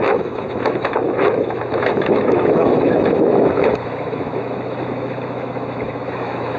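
Wind buffeting the microphone over the rush of water along the hull of a sailboat under sail. It is gusty and louder for about the first four seconds, then settles to a quieter, steadier hiss.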